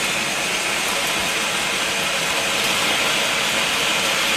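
Food processor motor running steadily, blending spinach pesto into a paste while olive oil is slowly drizzled in through the feed tube.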